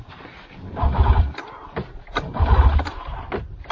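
Snowmobile engine being started: its low rumble comes in short bursts about every second and a half, with sharp clicks in between.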